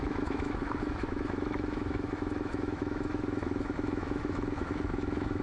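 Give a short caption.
A vehicle's engine running at a steady pitch while driving along a gravel road, with tyre and road noise underneath.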